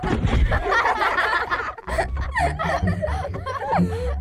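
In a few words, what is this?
laughter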